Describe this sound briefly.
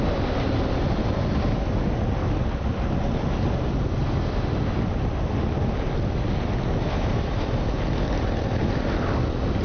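Honda motorcycle riding at road speed: steady engine and road rumble under heavy wind noise on the microphone.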